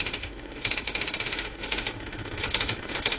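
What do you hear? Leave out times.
Impact printer printing a line of ASCII art: rapid, steady clacking of the print head as it strikes along the line, over a low motor hum.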